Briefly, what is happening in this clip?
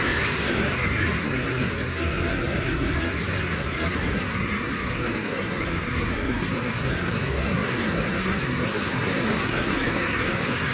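Heavy rain of a thunder shower falling steadily, a continuous hiss.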